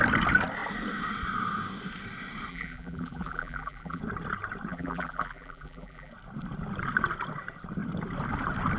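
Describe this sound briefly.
Scuba diving underwater: breathing through a scuba regulator, heard through a waterproof camera housing.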